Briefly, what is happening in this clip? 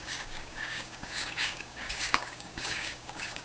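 Close-up eating sounds: wooden chopsticks scraping and clicking against a paper takeout bowl as rice is gathered, with a few sharp clicks, and soft chewing and mouth sounds in between.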